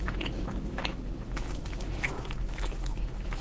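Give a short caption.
Close-miked eating.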